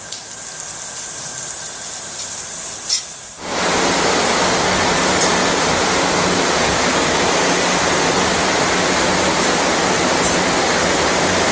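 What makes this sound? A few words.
barn cooling system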